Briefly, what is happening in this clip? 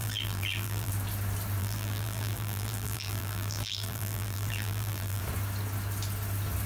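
Budgerigars giving a few short, sharp chirps.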